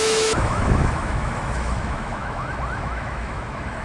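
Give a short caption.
Steady multi-lane highway traffic passing below.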